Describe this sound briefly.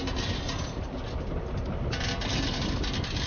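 Türk Fiat 480 tractor's three-cylinder diesel engine running steadily.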